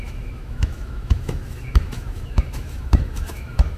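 A soccer ball thudding off a foot again and again, about seven touches at uneven intervals of roughly half a second: a child juggling the ball, keepy-uppies.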